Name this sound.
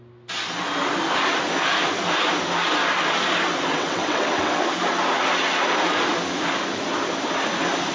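pressure washer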